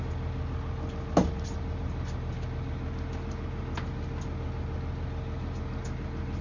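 Boat engine running steadily with a low hum, with one sharp knock about one and a half seconds in and a few light ticks.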